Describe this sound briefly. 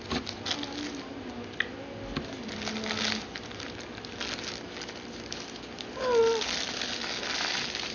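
Paper burger wrapper crinkling in the hands as the burger is held, bitten and the wrapper crumpled.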